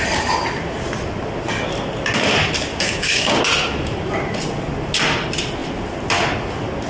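Several sharp clicks and knocks from hands working at a front-load washing machine's plastic front and door, the loudest about two seconds in, with more spaced through the rest.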